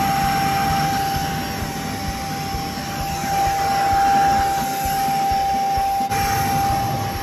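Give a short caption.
Corded Beldray bagless vacuum cleaner running, with a steady high motor whine over the rush of air.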